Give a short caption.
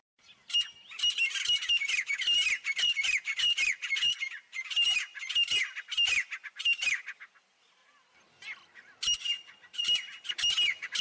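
Grey francolin (teetar) calling.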